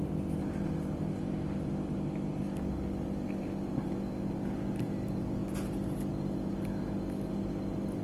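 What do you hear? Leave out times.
A steady low hum throughout, with a few faint, sharp ticks scattered through it from a fine screwdriver tip on the iPhone 8's tiny bottom pentalobe screw as it is driven in.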